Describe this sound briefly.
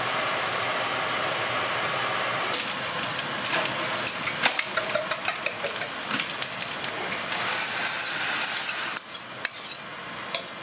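Diced potatoes sizzle in a frying pan.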